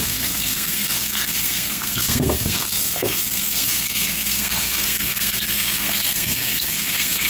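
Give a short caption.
Kitchen tap running steadily into a stainless steel sink as muddy Jerusalem artichoke tubers are rinsed and rubbed clean by hand under the stream.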